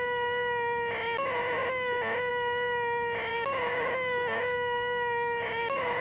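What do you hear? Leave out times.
A man's voice making a loud, high-pitched 'eeeeh' yell held at one steady pitch.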